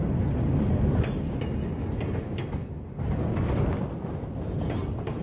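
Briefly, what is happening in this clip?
Kiamichi Railroad freight train passing close by, its wheels clattering over the rail joints in a continuous run of clicks over a low rumble.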